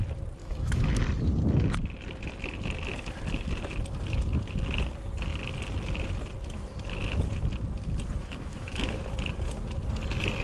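Bicycle riding over a rough concrete-slab and sand path, with steady wind rush on the camera's microphone and occasional sharp clatters from bumps in the surface.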